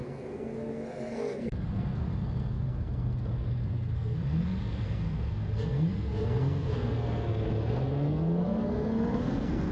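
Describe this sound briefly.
A drift car's engine revving up and down in repeated rising and falling sweeps, with tire squeal beneath it during a drift run.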